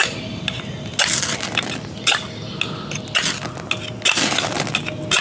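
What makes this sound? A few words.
ferro rod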